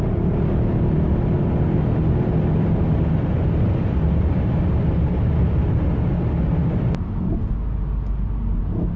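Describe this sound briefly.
Mercedes-Benz E63 AMG (W212) 5.5-litre twin-turbo V8 accelerating hard past 200 km/h, heard from inside the cabin. The engine note climbs in pitch through the gears.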